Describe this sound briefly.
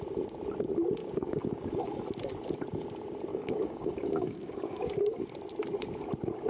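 Muffled underwater sound picked up by a submerged camera: water churning and sloshing around a snorkeler and swarming fish, with a steady low hum and irregular small clicks and thumps all through.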